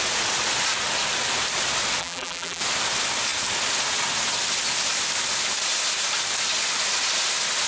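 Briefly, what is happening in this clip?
Heavy rain pouring steadily, an even dense hiss with no letup.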